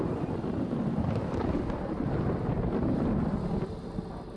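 Rolling thunder: a long low rumble that swells about three seconds in and then fades.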